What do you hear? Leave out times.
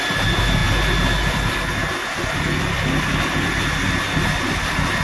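Finned electric motor belt-driving a car alternator, running steadily with a low hum and a high whine, mixed with the crackle of a stick-welding arc.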